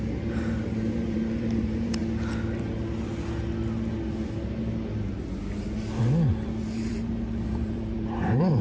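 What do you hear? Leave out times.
A steady low mechanical hum, like a motor running nearby.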